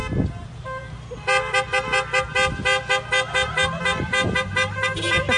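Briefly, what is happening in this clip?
A procession of passing cars honking their horns, many short toots in quick runs, with a siren sweeping up and down now and then over the steady rumble of the engines.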